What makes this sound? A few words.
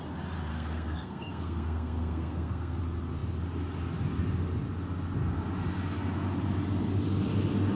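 engine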